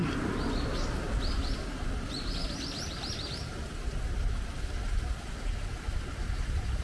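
Small birds chirping in short high notes, ending in a fast trill of about eight chirps a second around two to three seconds in, over a steady low rumble. A brief low tone sounds right at the start.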